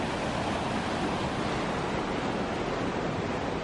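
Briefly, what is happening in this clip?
Rushing water of a fast mountain stream tumbling over rocks: a loud, steady rush that does not let up.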